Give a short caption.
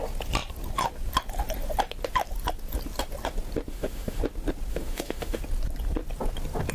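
Close-miked eating: biting into and chewing a chocolate-coated snack, with a dense stream of small crackles, clicks and wet mouth sounds.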